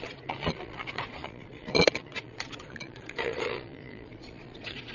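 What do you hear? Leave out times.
Eggs being cracked against a bowl: a few sharp knocks of shell on the bowl.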